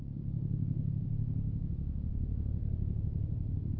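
Pitts Special S2S aerobatic biplane's piston engine running at high power, a low drone that swells louder over the first second and then holds steady.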